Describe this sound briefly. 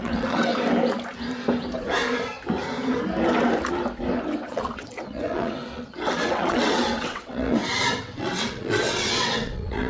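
Penned pigs squealing and grunting in irregular, overlapping calls, the noise of pigs waiting to be fed.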